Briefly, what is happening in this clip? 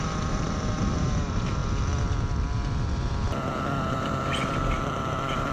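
Small glow-fuel engine of a Kyosho USA-1 Nitro RC monster truck idling at a steady, fairly high pitch.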